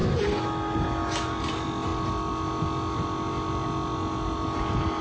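Small electric fuel pump running steadily with a constant hum while it pumps fuel into a model jet's fuel tank. A brief handling knock comes right at the start.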